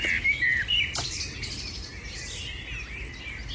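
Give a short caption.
Small birds chirping faintly in the background.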